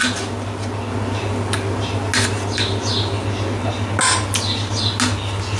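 Metal spoon clicking against a plastic yogurt pot and a stainless steel bowl as thick yogurt is scooped out and dropped in: about six sharp clicks at uneven intervals, the loudest about four seconds in.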